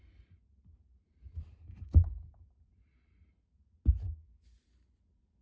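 Handling noise: two sharp thumps, the louder one about one and a half seconds in and a second about three and a half seconds in, with a few softer thuds and faint rustles between.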